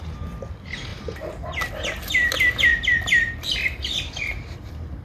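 A bird singing a quick run of about seven chirps, each sliding down in pitch, about one and a half seconds in, followed by a few more scattered notes.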